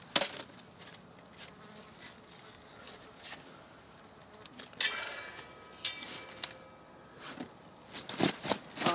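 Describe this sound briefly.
Handling noise from landing a fish by hand: scattered knocks and rustles of a landing net and fishing gear.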